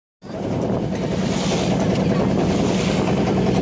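Engine of a wooden passenger boat running steadily while under way, a constant low hum with wind on the microphone. It starts abruptly just under half a second in.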